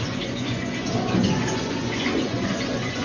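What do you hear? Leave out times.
Water from an ornamental Buddha-head fountain trickling and splashing steadily into its shallow basin.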